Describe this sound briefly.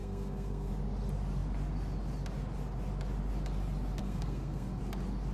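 Whiteboard eraser rubbing and wiping across a whiteboard, over a steady low electrical hum.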